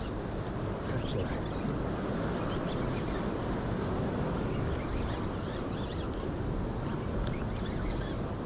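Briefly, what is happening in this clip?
Ocean surf washing over shoreline rocks, a steady rushing noise.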